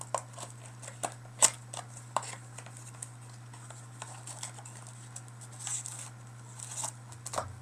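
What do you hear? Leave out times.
Trading card box and packs being unwrapped by hand: scattered crinkling and tearing of wrapper and cardboard, with light taps and clicks of handling. A steady low hum runs underneath.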